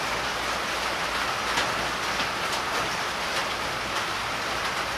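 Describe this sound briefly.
Steady rain falling, heard as a continuous even hiss, with a few faint clicks.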